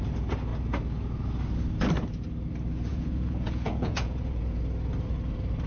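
Truck engine idling steadily, with several sharp metal knocks and clanks, the loudest about two seconds in, as the bolted step cover over the batteries is worked loose.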